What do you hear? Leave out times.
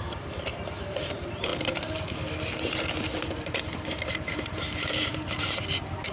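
Soft rustling and crinkling of newspaper, with small scattered taps, as cut strips are pressed against the inside wall of an aluminium pressure cooker.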